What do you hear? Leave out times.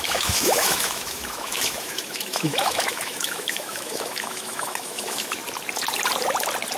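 Shallow muddy water splashing, trickling and dripping as a plastic mesh basket is swept through it and lifted out, in irregular small splashes.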